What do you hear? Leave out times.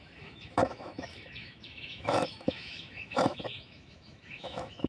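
Heavy cleaver-style knife chopping on a wooden cutting board: scattered single chops.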